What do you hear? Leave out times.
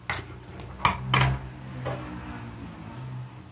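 K'nex plastic rods and connectors clicking and snapping together by hand: several sharp clicks.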